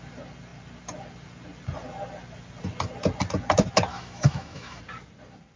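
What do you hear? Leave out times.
Computer keyboard typing: scattered single key clicks.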